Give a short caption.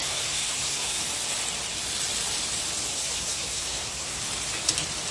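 Pork chops sizzling as they brown in butter in a heavy skillet: a steady frying hiss.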